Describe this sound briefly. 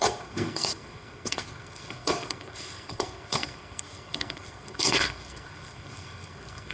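Metal spoon scraping and knocking against a stainless steel vessel while cooked rice is stirred and mixed.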